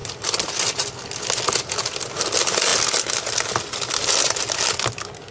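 Clear plastic card sleeves crinkling as they are handled, with an irregular stream of sharp crackles.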